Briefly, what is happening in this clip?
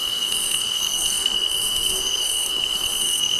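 Night insects calling: one steady, unbroken high trill.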